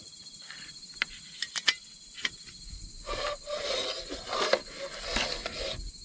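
Small metal clicks and scrapes as a portable gas camping stove is screwed onto its gas canister and set down on a wooden table, with a denser stretch of handling noise in the second half. Crickets chirp steadily in the background.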